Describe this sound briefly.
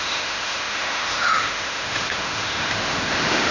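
Outdoor ambience with birds calling in the distance and a few sharp clicks.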